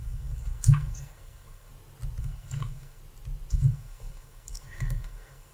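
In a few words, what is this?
computer keyboard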